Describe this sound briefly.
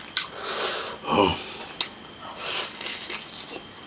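Close-up mouth sounds of eating spicy instant noodles: wet chewing and lip smacks, with a few longer slurps of noodles.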